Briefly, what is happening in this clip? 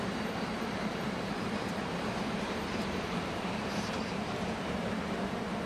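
EF64 electric locomotive standing at the coupling, its on-board equipment running with a steady low hum and an even noise that does not change.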